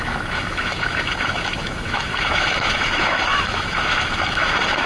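Water splashing and sloshing as a netful of live fish thrashes in a cast net being hauled in by hand, growing louder about two seconds in. A single sharp knock comes near the middle.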